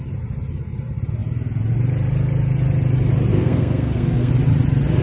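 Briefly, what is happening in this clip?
A steady low rumble.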